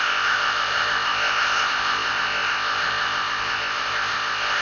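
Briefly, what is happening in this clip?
Electric hair clipper buzzing steadily as it trims a beard along the jaw and neck.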